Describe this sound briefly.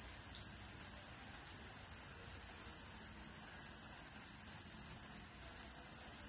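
A steady chorus of night insects trilling continuously at a high pitch.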